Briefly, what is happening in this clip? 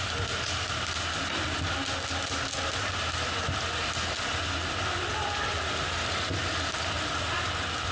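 Shallots simmering in liquid in a stainless steel skillet on a gas burner: a steady sizzle with many small scattered bubbling pops, the béarnaise reduction boiling down.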